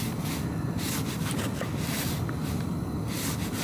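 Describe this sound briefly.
Kitchen knife slicing a tomato on a wooden cutting board.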